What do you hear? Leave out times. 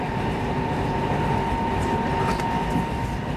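Inside a Stockholm X10 commuter train running between stations: a steady rumble of wheels on track under a high, even electric whine.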